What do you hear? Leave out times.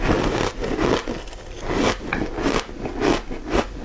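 Close-miked biting and chewing of frozen shaved ice topped with matcha and milk powder.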